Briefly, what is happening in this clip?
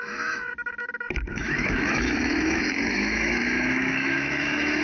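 Zip wire camera buggy's pulleys running along the line, heard from the camera riding on it.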